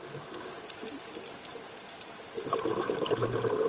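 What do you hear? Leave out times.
Scuba diver breathing through a regulator underwater.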